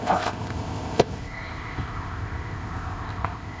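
A few short sharp clicks, the sharpest about a second in, over a steady low rumble: a CCS fast-charging plug being pushed and latched into an electric car's charging socket.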